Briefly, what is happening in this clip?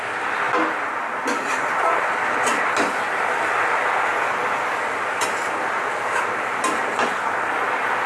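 Flat metal spatula stirring and tossing chopped spinach in a metal kadai, knocking and scraping against the pan about a dozen times at irregular intervals over a steady hiss from the pan on the gas stove.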